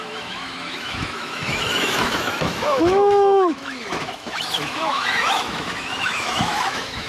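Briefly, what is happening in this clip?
Electric motors of Traxxas Slash short-course RC trucks whining as they race.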